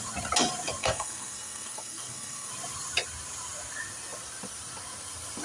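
A few sharp plastic clicks as a Honda Civic's interior door handle trim and door panel are worked loose by hand: two about half a second in, a smaller one past halfway, and a faint one near the end.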